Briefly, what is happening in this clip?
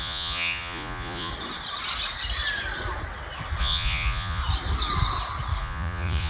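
A faint bush chorus of several wild birds: many short, high chirps with now and then a falling whistle, a few times.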